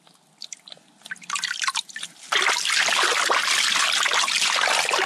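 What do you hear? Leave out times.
Hands working in a shallow, muddy spring pool, scooping out mud and stones: scattered splashes and knocks.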